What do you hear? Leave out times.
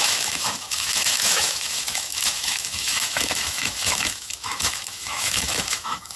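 A dog tearing and tugging at a fallen leafy branch: twigs crackle and snap, and dry leaves rustle under its feet, coming and going irregularly with sharp cracks.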